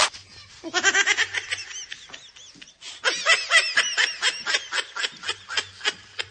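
Laughter in quick rhythmic bursts, about half a second in and again from about two and a half seconds in to near the end, after a sharp click or two right at the start.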